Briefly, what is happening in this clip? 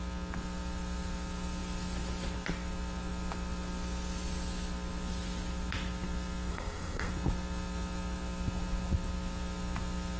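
Steady electrical mains hum in the microphone's audio.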